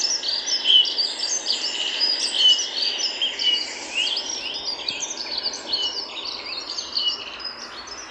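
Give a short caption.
Birds chirping and calling over a steady hiss.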